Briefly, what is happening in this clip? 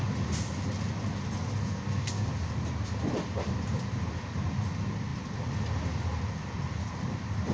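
Running noise of a train heard from inside a carriage: a steady low rumble of the wheels on the track, with scattered short clicks as the wheels pass over rail joints.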